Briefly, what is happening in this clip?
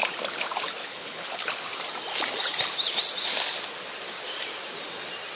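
Shallow creek water running over rocks.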